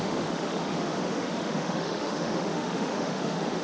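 Steady rushing of stream water flowing over riffles.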